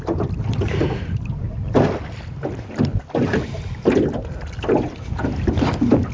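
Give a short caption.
Wind buffeting the microphone.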